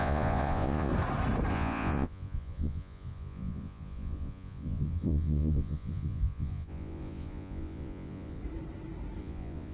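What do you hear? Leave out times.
Electric VDL Citea LLE-115 buses and other road traffic driving past, mostly tyre and road noise, in several short clips that change suddenly.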